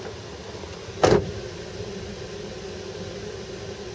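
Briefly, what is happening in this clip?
Mazda Demio dirt-trial car's engine idling steadily, heard inside the stripped, roll-caged cabin while the car sits stationary. A few short clicks and knocks break in.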